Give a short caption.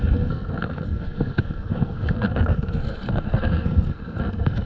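A stand-up paddleboard being paddled: water sloshing at the board's nose and paddle strokes in the water, under a rough rumble of wind on the camera microphone.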